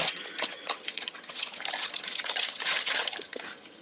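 Plastic dog-treat packet crinkling and rustling in irregular crackles as a dog tears at it to get at the treats.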